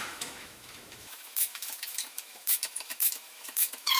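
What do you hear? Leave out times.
Pneumatic nail gun firing a string of sharp shots, some loud and some faint, as MDF panels are tacked together.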